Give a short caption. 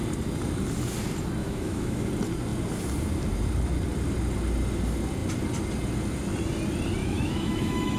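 Kawasaki R188 subway train pulling out of the station: a steady low rumble.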